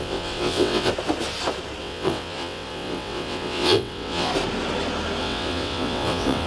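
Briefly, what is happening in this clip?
Scattered knocks and clicks of a wooden panel being pushed and worked into place against a timber frame.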